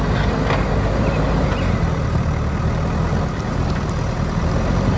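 Diesel engine of a JCB backhoe loader running steadily with a low drone as its front bucket pushes earth, cutting off suddenly at the end.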